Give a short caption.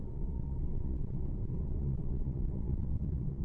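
Steady road and engine noise of a moving car, heard from inside the cabin through a dash cam.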